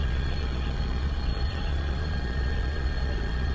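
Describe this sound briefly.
Helicopter engine and rotor noise heard inside the cabin: a steady, loud drone with a thin, constant high whine over it.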